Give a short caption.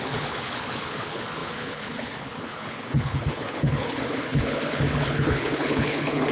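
N gauge model train running on the layout's track.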